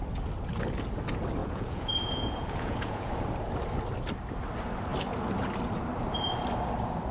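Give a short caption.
Wind buffeting the microphone over water sounds from around a small fishing boat, a steady rumbling noise.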